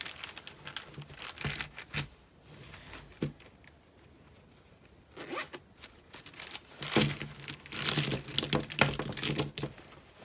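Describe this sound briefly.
Zipper on a small fabric pencil pouch being pulled along in several short, rasping runs, with the cloth rustling as it is handled.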